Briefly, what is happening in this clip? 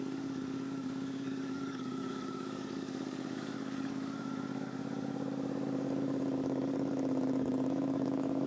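A 2003 Honda VTR1000 SP-2's 999 cc 90-degree V-twin idling steadily through an aftermarket Ixil silencer.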